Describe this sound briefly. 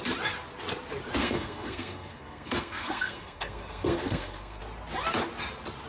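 A stick whacking a cardboard llama piñata hanging on a rope.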